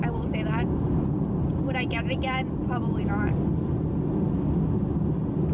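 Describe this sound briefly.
Steady road and engine noise inside a moving Mercedes-Benz car's cabin, with a voice coming and going over it.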